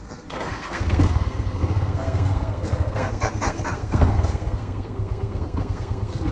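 Motorcycle engine running with a rapid low firing pulse, growing much louder about half a second in.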